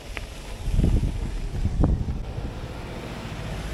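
Subaru Forester driving past on a gravel track, its engine and tyres on the gravel growing louder as it draws level near the end. Wind buffets the microphone in two strong gusts about one and two seconds in.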